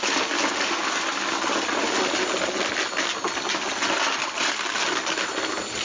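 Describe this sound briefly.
Upright vacuum cleaner running as it is pushed over cardboard.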